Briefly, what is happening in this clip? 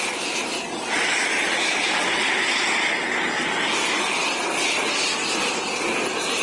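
Gas roofing torch burning with an open flame, heating torch-on bitumen felt.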